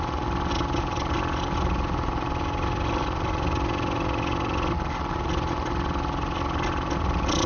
Sound effects > Vehicles
TOONVeh-CU Jalopy, Jerky, Sputters, Horns Nicholas Judy TDC
A jerky jalopy with sputters and horns.
Blue-brand, Blue-Snowball, horn, jalopy, jerky, sputter